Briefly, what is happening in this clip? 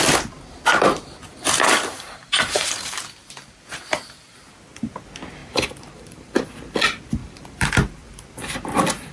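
Cardboard and paper packaging being torn open and handled, in two longer stretches of tearing and rustling with scattered clicks and taps between.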